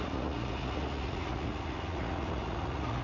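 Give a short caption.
Royal Enfield motorcycle engine running steadily while riding, heard from a chest-mounted camera, with small rises and falls in pitch as the throttle changes.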